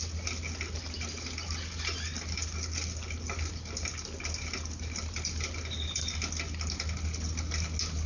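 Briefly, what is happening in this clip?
Steady rain, with drops pattering and dripping close by over a steady low hum. A few short high chirps come through.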